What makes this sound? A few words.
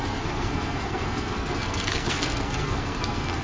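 washing machine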